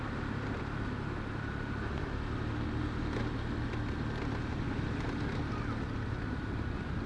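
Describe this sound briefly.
Motorcycle engine running steadily while riding at low speed, with road and wind noise on the microphone.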